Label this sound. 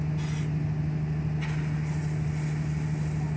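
fire engine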